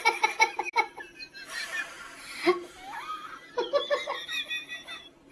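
A person laughing in quick bursts at the start, then again about four seconds in.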